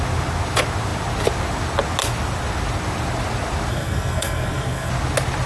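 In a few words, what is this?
metal trim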